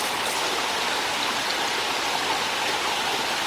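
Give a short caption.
Steady rushing of a forest stream, flowing water running evenly throughout.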